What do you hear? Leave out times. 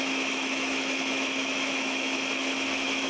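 Electric blender motor starting up and running at a steady pitch, churning a thick strawberry-and-milk smoothie.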